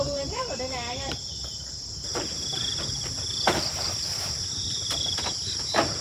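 Insects chirring steadily, a high continuous drone with a pulsing trill a little lower, swelling louder about two seconds in. A wavering voice is heard briefly near the start, and a couple of sharp knocks come later.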